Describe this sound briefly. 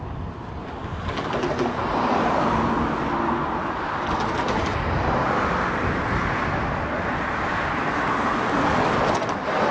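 Road traffic going by.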